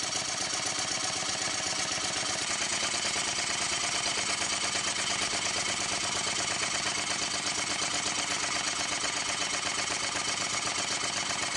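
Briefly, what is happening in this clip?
Single-cylinder vertical model steam engine running on live steam: a steady hiss of steam with fast, even exhaust beats underneath. The sound changes abruptly a few times.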